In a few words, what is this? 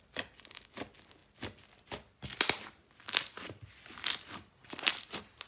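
slime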